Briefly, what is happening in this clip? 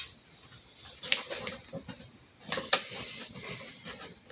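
Hands handling and pressing a hot-glued cardboard panel onto a cardboard tissue box: scattered light knocks, taps and scrapes of cardboard, irregular throughout.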